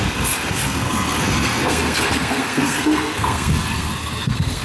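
Load of soil and rocks pouring out of a 12-wheeler dump truck's raised tipper body, a steady rushing with scattered clatters of stones, over the truck's running engine. A louder low rumble comes in near the end.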